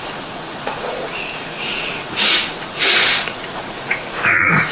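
A person sniffing twice through the nose, the second sniff louder. Near the end comes a short voiced sound that slides down in pitch.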